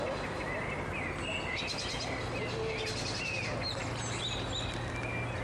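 Small birds chirping and trilling faintly, many short high calls and quick rattling runs, over a steady low hum.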